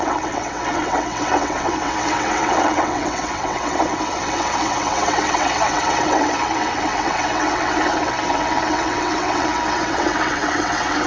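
Small two-seat piston helicopter's engine and rotor running steadily in a hover over water. The narrator reckons it is heavily loaded and at about the limit of what it will do, so the rotor is close to running out of power.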